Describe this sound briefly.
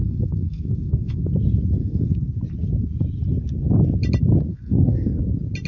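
Wind buffeting the microphone in gusts.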